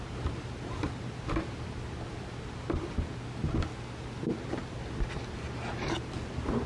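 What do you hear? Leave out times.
Soft, irregular taps, scratches and rustles from a cat pawing a crinkly ribbon toy on the fabric mat of a mini trampoline, a dozen or so scattered strokes with no rhythm.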